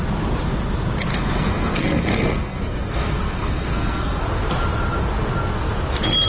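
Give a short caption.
Wind rumbling on the microphone and rattling of a moving bicycle, with scattered clicks.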